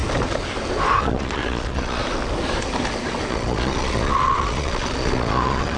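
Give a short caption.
Mountain bike riding fast over a dry dirt trail: steady wind buffeting on the camera's microphone with tyres rolling over the dirt, and frequent short rattles and knocks as the bike goes over bumps.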